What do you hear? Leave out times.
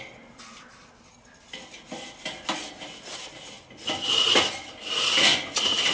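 Charcoal briquettes being pushed around inside a Weber charcoal kettle grill, clinking and scraping against each other and the metal bowl as they are banked to one side.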